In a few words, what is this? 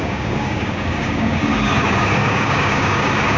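bus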